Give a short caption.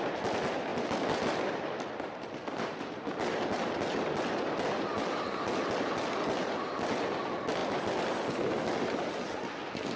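New Year's Eve fireworks and firecrackers going off densely and without a break: a continuous mass of rapid crackles and bangs.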